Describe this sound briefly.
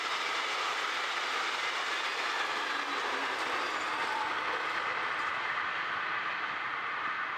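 A train approaching and passing close by.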